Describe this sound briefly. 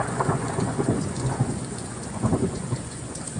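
Thunderstorm: steady rain hiss with thunder rumbling several times.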